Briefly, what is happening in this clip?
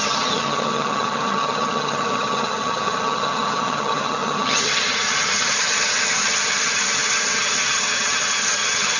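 Metal lathe running steadily.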